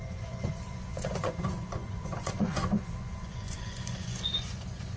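Laptop charger and its cable being handled and plugged in: scattered clicks, then two knocks close together about halfway through, over a steady low hum.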